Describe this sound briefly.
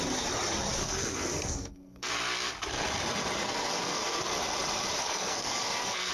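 Marx toy train running along metal track: steady whirring and rattling of its small electric motor and wheels.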